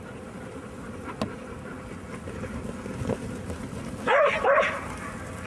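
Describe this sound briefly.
Sheep bleating.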